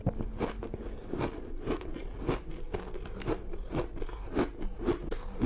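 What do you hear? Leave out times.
Crushed ice being bitten and chewed, close to a clip-on microphone.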